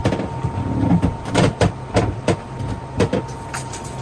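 Knocks and clatters of a settee storage locker's hatch lid being lifted off and of stored items being handled inside the locker, about half a dozen separate knocks.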